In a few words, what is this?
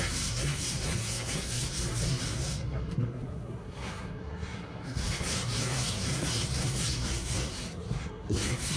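rolling pin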